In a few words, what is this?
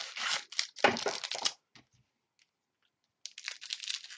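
card pack wrapper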